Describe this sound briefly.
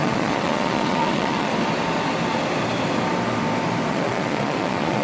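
Toyama Chiho Railway low-floor tram at a station stop: a steady hum and rumble.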